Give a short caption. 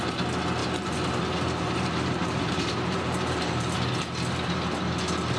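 John Deere 1025R compact tractor's three-cylinder diesel engine running steadily, driving a PTO rotary tiller, with scattered short clicks over the drone.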